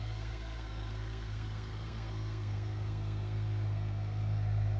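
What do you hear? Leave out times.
Kawasaki Z1000SX inline-four engine running at a steady idle, a constant low hum with no revving.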